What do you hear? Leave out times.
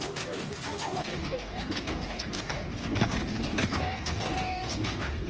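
Hoofbeats of ridden horses on a sand arena, with brief faint voices now and then.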